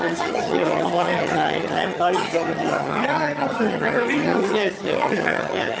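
Several people talking at once: overlapping chatter of greetings with no clear single voice.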